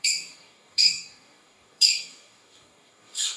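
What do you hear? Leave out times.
African grey parrot calling in a rapid string of short whistles and harsh squawks, several whistles sliding upward in pitch.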